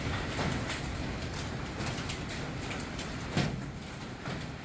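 Heavy rain falling with large hail, a steady hiss broken by irregular sharp knocks of hailstones striking; one louder knock comes about three and a half seconds in.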